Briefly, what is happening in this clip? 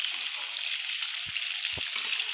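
Cumin and spice masala frying in hot oil in a kadhai.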